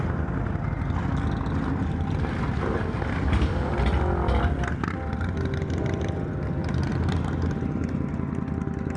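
Several big V-twin touring and cruiser motorcycles pulling away slowly one after another, a deep, steady engine rumble that swells about three and a half to four and a half seconds in as a bike passes close.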